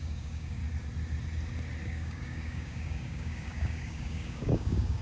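Road traffic: a steady low rumble, with the hiss of a passing car's tyres swelling and fading in the middle.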